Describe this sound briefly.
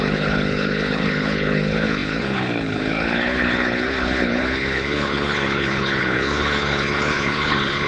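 Chainsaw-derived two-stroke engine of a homemade all-wheel-drive motorcycle running under load, its pitch rising and falling with the throttle.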